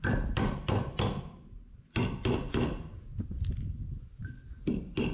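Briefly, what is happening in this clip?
Claw hammer driving finishing nails into wood.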